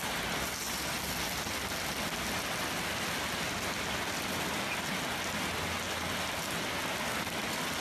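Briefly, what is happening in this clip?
Steady sizzling of rice-flour and coconut batter frying in the wells of a cast-iron nom kruk pan over a wood fire, a dense even hiss with a few faint crackles.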